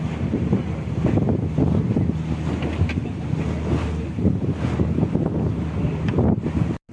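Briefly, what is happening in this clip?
Wind buffeting the microphone over the wash of sea water around a moving boat, a steady rough rushing noise.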